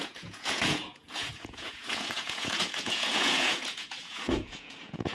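Crinkling and rustling of a packed suit and carry bags being handled on a counter, with two sharp knocks, one about a second in and one near the end.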